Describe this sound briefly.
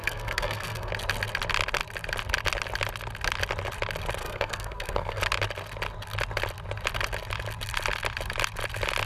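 A cyclocross bike ridden over rough ground: a steady deep rumble of wind and tyre noise under a constant rattle and clatter of the bike's parts.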